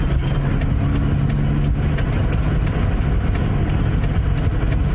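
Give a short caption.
Car engine idling steadily, a low hum under outdoor street noise, with a few faint high chirps.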